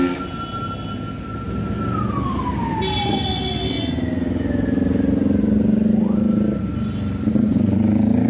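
A siren holding a high tone, then sliding slowly down and rising back up, over the engines of passing cars. A motorcycle revs loudly past near the end.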